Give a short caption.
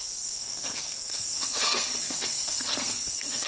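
Steady high insect drone with scattered faint clicks.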